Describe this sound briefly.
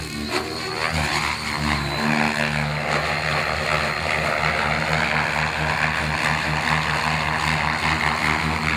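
Radio-controlled model helicopter flying aerobatics: its engine and main rotor run steadily with a fluttering blade chop, while the higher rotor sound sweeps up and down in pitch as it manoeuvres.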